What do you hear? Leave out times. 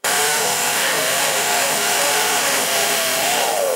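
Two-stroke chainsaw running at high speed as it cuts through a log.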